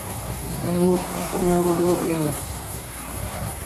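A bee buzzing faintly as it flies among the flowers: a low hum that comes in about a second in, swells briefly, and fades out a second and a half later with its pitch sagging slightly.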